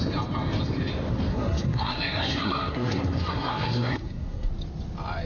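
Steady road and engine noise inside a car cabin at freeway speed, with faint voices over it. About two-thirds of the way through, it cuts off suddenly to a quieter car interior as a voice begins.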